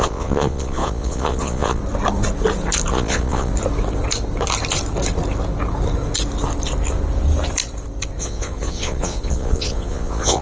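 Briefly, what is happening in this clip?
A person chewing and biting raw vegetables close to a lapel microphone.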